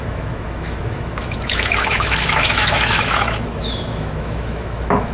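Water poured from a glass cup into a bowl, a splashing rush that lasts about two seconds, followed by a single sharp knock about a second and a half later.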